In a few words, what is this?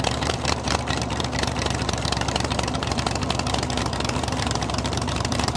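engine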